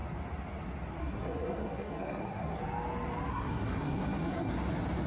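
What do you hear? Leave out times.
JR Freight EH500 electric locomotive's running sound swelling to a loud steady whirring roar.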